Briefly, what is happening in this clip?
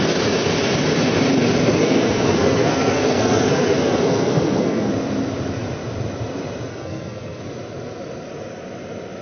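PKP Intercity passenger coaches rolling past along the platform with a steady rumble of wheels on the rails.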